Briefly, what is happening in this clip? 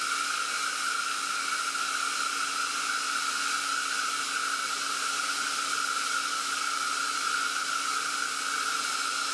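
Kaeser ESD 441 SFC variable-speed oil-injected rotary screw air compressor running loaded at about 11.8 bar: a steady, loud rush of air and machine noise with a high whine.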